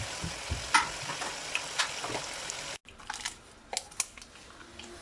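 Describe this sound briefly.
Chicken masala for biryani sizzling in a karahi as chopped green herbs are tipped in, with a few light knocks.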